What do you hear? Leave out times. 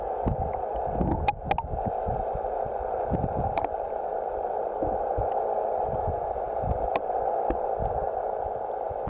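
Muffled underwater sound picked up by a submerged camera: a steady rushing hum of water with scattered low knocks and gurgles.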